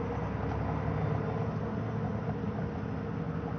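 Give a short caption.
Hino Rainbow II city bus's inline-six diesel engine running under way, heard from inside the passenger cabin as a steady low drone.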